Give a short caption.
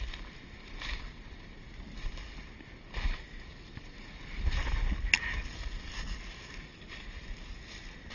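Footsteps crunching through dry leaves and underbrush, with branches and brush scraping past and irregular sharp snaps of twigs.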